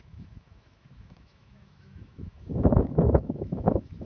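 Hoofbeats of a horse cantering on a sand arena: faint at first, then a loud run of quick, irregular thuds in the last second and a half.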